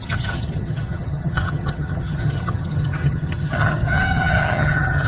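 A rooster crowing once: one drawn-out call that starts a little past the middle and lasts about a second and a half, with a few faint clicks before it.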